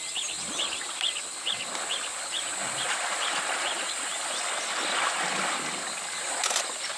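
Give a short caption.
Water sloshing and splashing around two African elephant bulls wrestling trunk to trunk in a waterhole, rising and falling in waves. A few sharp clicks and a steady high-pitched whine run in the background.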